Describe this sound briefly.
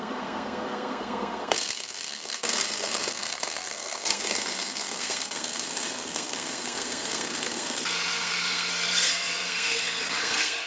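Metalworking tool noise in several short clips.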